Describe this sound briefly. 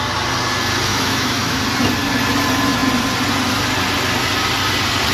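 Pet water fountain running: a steady hum and hiss from its pump and circulating water.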